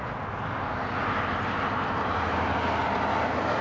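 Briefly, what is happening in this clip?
Steady motor-vehicle noise: engines running and traffic, a continuous rushing sound with a low hum that shifts in pitch a few times.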